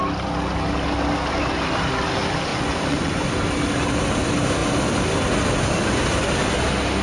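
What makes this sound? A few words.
ocean waves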